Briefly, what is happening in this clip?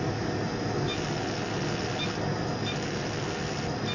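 Fractional CO2 laser resurfacing machine at work on the skin: a steady running noise.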